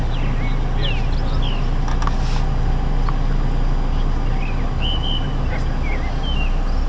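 Mitsubishi Colt 1.3's engine idling, a steady low hum heard from inside the cabin, with a few short high chirps from birds outside.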